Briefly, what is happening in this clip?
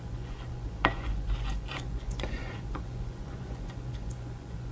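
Glue stick being rubbed over a glass 3D-printer build plate: faint scratchy strokes with a few small clicks as it taps the glass.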